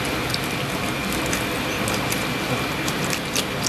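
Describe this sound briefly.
Kitchen knife filleting a small marbled rockfish on a cutting board: scattered small clicks and wet scrapes as the blade works along the bones, over a steady background hum.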